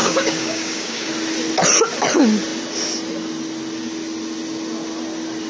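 Coughing in two bouts: a burst of short coughs at the start and another about one and a half seconds in, the second trailing off in a falling note. A steady low hum runs underneath.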